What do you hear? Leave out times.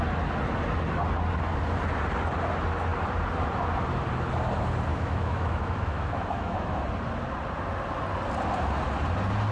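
New York City subway train running past close by on elevated bridge tracks.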